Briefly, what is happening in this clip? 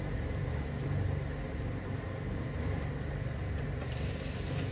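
Liquid bubbling at a simmer in a frying pan on the stove, a steady low rumbling hiss, with several sharp clinks of a utensil against the pan.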